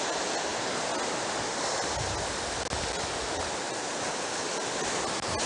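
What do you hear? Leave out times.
Heavy sea surf breaking over rocks.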